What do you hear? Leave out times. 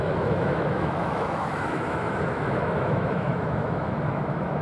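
Jet engines of a British Airways Airbus A380 (four Rolls-Royce Trent 900s) at takeoff thrust as it climbs out, loud and steady.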